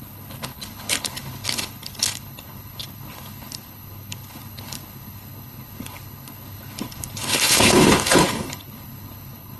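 Kittens' claws scratching and scrabbling lightly on a cardboard box, then, about eight seconds in, a loud crinkling of a plastic bag lasting about a second, in two quick surges, as a kitten clambers on it.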